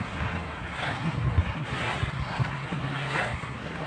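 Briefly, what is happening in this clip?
Small waves washing onto a pebble shore.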